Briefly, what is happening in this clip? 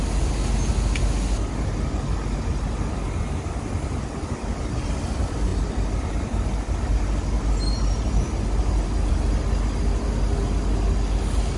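Steady low rumble of road vehicles: driving-school cars moving past and a heavy dump truck's diesel engine running.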